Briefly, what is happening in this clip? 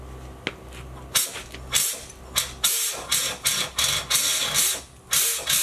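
A small electric motor, of a power tool or a hoist, running in many short bursts and stopping between them.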